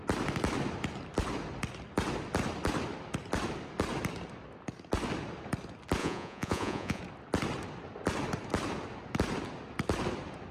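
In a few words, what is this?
firework cake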